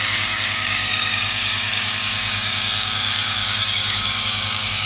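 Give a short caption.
Small engine of a backpack power sprayer running steadily at constant speed, with a hiss from the air and spray blast that swells and fades.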